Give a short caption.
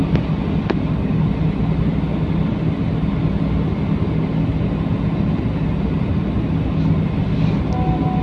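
Steady low hum of a car idling, heard from inside the cabin.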